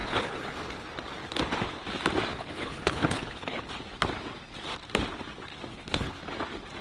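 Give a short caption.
Leafy branches and large leaves rustling and snapping as they are pulled and gathered by hand: scattered sharp cracks.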